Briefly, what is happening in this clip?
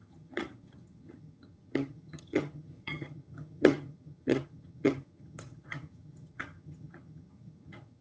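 A person chewing and biting crunchy food close to the microphone.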